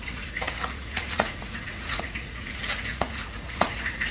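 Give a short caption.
Hands pressing and turning a piece of chicken in breadcrumbs in a plastic tray: faint crumb rustling with scattered small clicks and taps, over a low steady hum.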